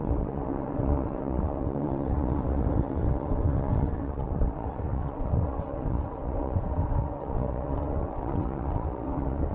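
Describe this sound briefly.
Wind and road noise from an electric bike ridden at about 14 mph on a bridge deck, with a steady hum underneath.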